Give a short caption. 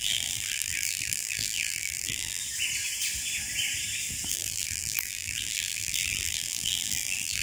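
Outdoor chorus of many birds chirping rapidly over a steady high-pitched insect hum, with a low rumble underneath.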